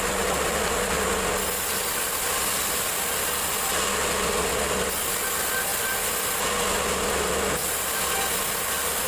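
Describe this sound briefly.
Band sawmill running, its blade cutting through wooden slabs as they are fed through.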